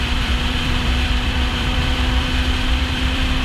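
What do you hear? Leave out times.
Kawasaki Z750's inline-four engine running steadily at highway speed, its pitch creeping slowly upward as the bike gains speed, under heavy wind rush on the microphone.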